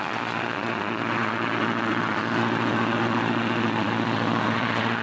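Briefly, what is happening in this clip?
Steady engine drone of a moving vehicle over a rushing noise.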